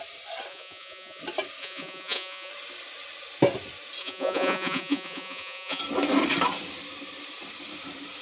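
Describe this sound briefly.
Steel ladle stirring and scraping chopped pumpkin and vegetables in an aluminium pressure cooker pan, over a sizzle of oil and spices.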